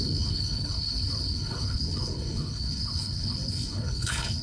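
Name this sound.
insects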